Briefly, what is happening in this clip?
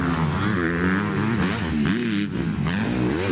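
Kawasaki motocross bike engine revving hard and backing off again and again as a rider works the throttle around a supercross track.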